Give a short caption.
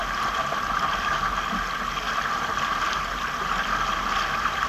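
Steady rush and splash of water along a sailing catamaran's hull as it moves under sail.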